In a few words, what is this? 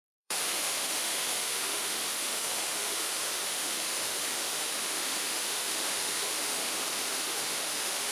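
waterfall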